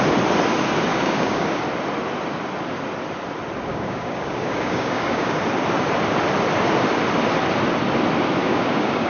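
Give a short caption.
Ocean surf breaking on a sandy beach.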